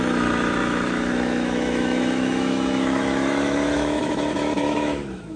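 Mega truck's engine heard from inside the cab, pulling under throttle as it drives into the mud: the pitch dips just after the start, holds steady and climbs slightly, then falls and drops away near the end as the throttle is let off.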